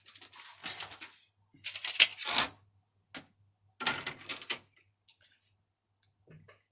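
Thin plastic Lego road baseplates being picked up, shifted and laid down on the layout: several short bursts of clattering and scraping, with a few lighter clicks near the end.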